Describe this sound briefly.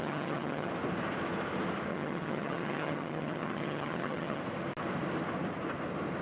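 Komatsu PC350 hydraulic excavator's diesel engine running steadily under load while it digs and swings broken rock, a constant drone with no distinct impacts standing out.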